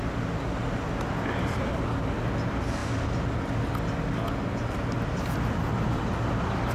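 Steady low outdoor rumble and hum, with faint, indistinct voices in the distance.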